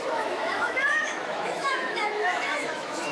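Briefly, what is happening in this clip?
Many voices talking at once in a room, overlapping chatter with no single speaker standing out.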